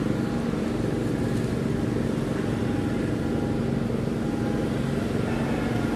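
A steady low mechanical hum at an even level, with no changes or sudden sounds.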